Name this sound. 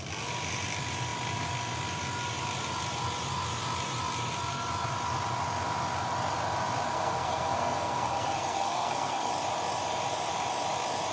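electric motor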